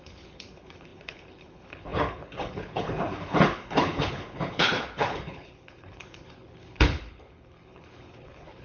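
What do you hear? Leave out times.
Kitchen clatter and knocks, dishes, utensils or a cupboard being handled, over the faint sizzle of an egg frying in a skillet.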